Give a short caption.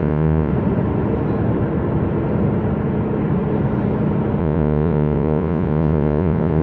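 Steady road and engine noise of a car driving at highway speed, heard from inside the cabin.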